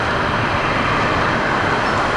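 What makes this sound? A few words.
background noise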